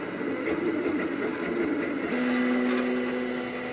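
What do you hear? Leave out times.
Rostock delta 3D printer's stepper motors whirring as the print head moves.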